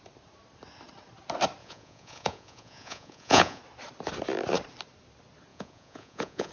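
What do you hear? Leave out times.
Cardboard shipping box being handled and opened: a series of short scrapes and knocks with quiet gaps between.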